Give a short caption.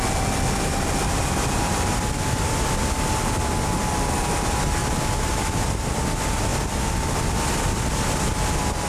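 Motor and propeller whine of an FPV model aircraft, heard from its onboard camera, under heavy wind noise on the microphone. The whine holds a steady pitch with slight wavering.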